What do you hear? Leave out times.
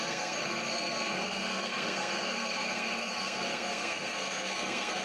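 Metal lathe drilling a casting with a 10.5 mm twist drill fed from the tailstock chuck, a steady grinding cut run at reduced speed and heavier feed to stop vibration.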